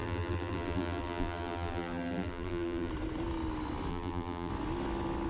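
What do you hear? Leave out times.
Aprilia MX125 supermoto's 125 cc single-cylinder two-stroke engine under way, its revs rising and falling with the throttle.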